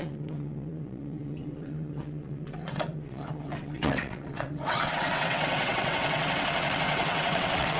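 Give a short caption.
Yamaha F5 single-cylinder four-stroke outboard running steadily in a test tank.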